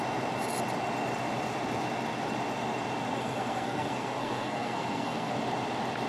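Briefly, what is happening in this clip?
Steady room air-conditioner hum.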